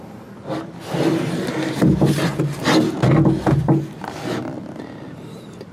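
Cardboard box rubbing and scraping as it is turned over in the hands, with two louder knocks about one and a half and three seconds in.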